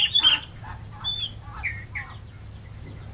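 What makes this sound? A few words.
birds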